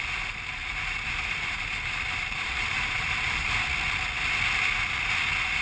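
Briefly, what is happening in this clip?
Steady wind rush and running noise of a BMW R1200RT's flat-twin engine and tyres at road speed, heard from the rider's seat.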